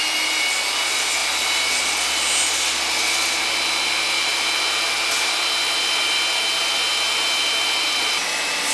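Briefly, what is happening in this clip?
Table saw running with its blade cutting 10 mm plywood: a steady high whine over the rushing noise of the cut.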